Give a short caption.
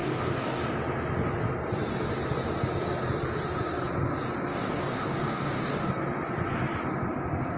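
Steady low mechanical rumble with a constant hiss over it, unchanging throughout.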